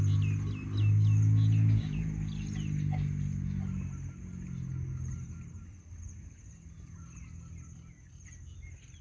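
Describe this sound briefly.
Puppies eating dry kibble from a plate, with scattered small chewing clicks, over a steady high insect drone.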